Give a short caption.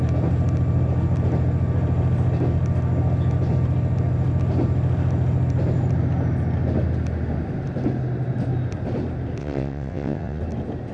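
KiHa 48 diesel railcar heard from inside the cabin. The engine drones steadily under power.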